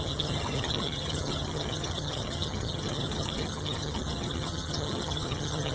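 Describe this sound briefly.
Water pouring and trickling steadily into a garden koi pond.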